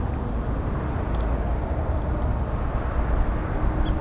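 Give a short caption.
Strong wind buffeting the microphone: a steady low rumble with no let-up.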